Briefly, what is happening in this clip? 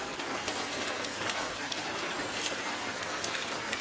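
Steady rain falling on paving, a dense patter of drops splashing on the hard wet ground.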